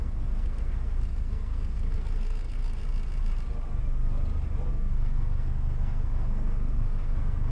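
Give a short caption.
Volkswagen Parati Surf's four-cylinder engine started remotely from a smartphone alarm app.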